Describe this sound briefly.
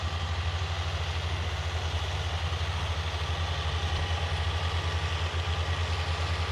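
New Holland T6050 tractor's six-cylinder diesel engine running steadily under load as it pulls a plough through rough ground, growing steadily louder as the tractor comes closer.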